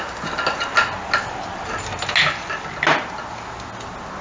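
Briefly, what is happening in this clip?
Metal motorcycle parts and hand tools clinking and knocking against each other as parts are fitted by hand: several separate sharp clinks, some with a brief metallic ring.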